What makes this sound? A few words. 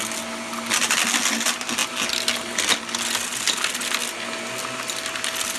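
vacuum cleaner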